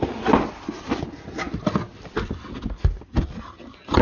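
A cardboard motherboard box being opened and its packed contents handled: an irregular run of light knocks, taps and rustles, the loudest about half a second in and just before the end.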